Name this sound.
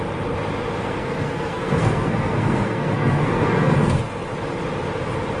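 car interior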